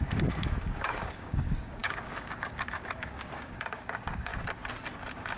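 Socket ratchet clicking in quick runs as it drives the 10 mm engine-cover bolts back in, with a few dull knocks of handling.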